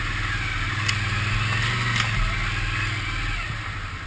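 Can-Am Outlander 650 ATV's V-twin engine running steadily as the quad crawls along a rough trail.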